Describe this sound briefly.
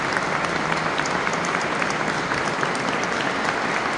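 A church congregation applauding: many people clapping at once, breaking out suddenly and keeping up steadily as one long ovation.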